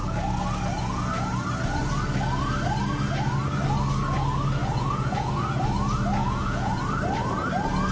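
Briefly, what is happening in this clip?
Police siren sounding continuously.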